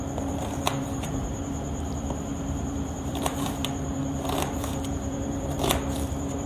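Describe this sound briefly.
Kitchen knife slicing a red onion on a plastic tray.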